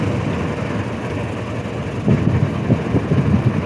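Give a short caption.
Empty freight hopper wagons rolling past, their wheels and couplings giving irregular clanks and knocks over a steady rumble.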